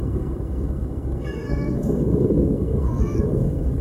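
Mother stray cat meowing to call her kitten: two short calls, about one and a half seconds in and again near three seconds, over a steady low background noise.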